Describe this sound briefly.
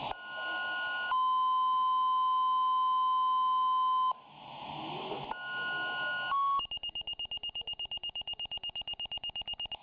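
Fire department two-tone paging alert received over a radio or pager. Each alert is a burst of static.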